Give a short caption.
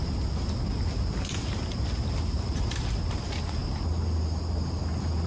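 Steady high-pitched chorus of rainforest insects, several tones held together without a break.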